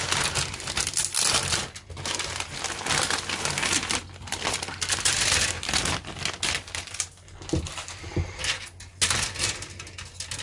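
Clear plastic kit bag crinkling and crackling in irregular bursts as a large grey plastic model-kit sprue is handled inside it and pulled out by hand; the crackle eases off in the last couple of seconds.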